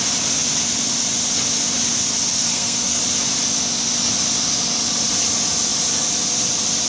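Oil palm fruit threshing drum running, beating the fruitlets off the bunches: a steady mechanical din with a constant hum and a hiss.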